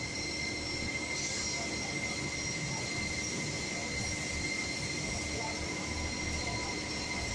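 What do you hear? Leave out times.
Steady drone of factory machinery with several steady high-pitched whining tones.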